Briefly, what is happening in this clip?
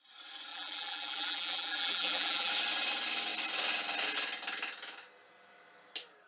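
Bowl gouge cutting into a spinning red algarrobo log on a wood lathe.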